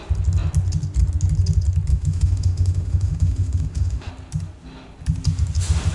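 Typing on a computer keyboard: quick, irregular runs of key clicks with low thuds, with a short pause about four seconds in.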